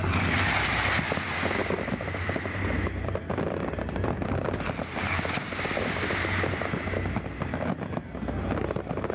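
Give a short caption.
Fireworks going off in a dense, continuous barrage of crackles and bangs that swells in waves.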